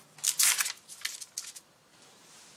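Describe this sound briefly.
Pages of a small notebook being turned and handled, a few quick papery rustles and crackles in clusters.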